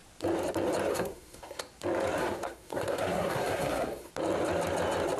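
Electric household sewing machine stitching a zipper into fabric in four short runs of about a second each, with brief pauses between them and a sharp click before two of the runs.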